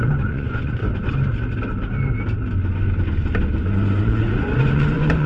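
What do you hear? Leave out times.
Mitsubishi Lancer Evolution X rally car's turbocharged four-cylinder engine heard from inside the cabin, driven hard through repeated up- and down-shifts.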